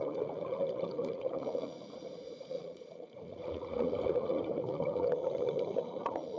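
Water gurgling and bubbling in loud surges, easing off for a second or two between them.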